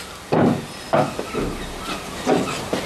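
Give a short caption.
Irregular knocks and taps of hand tools against the wooden planking of a clinker dinghy, about seven in all, the loudest one late on.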